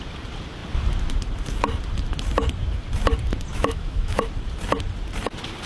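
A large knife slicing crisp leafy vegetables (endive and purple cabbage) on a wooden board. There is a steady run of about seven cuts, roughly one every half second, starting about one and a half seconds in, over a low rumble.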